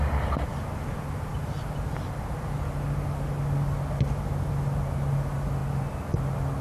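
Three sharp thumps of a football being kicked: one near the start, the loudest about three and a half seconds in, and another near the end, over a steady low hum.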